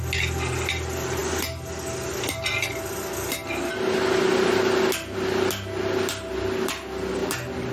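Hammer blows on a cold chisel cutting a circle out of a steel plate on a steel block: sharp metallic strikes about once a second. A steady hum runs behind them.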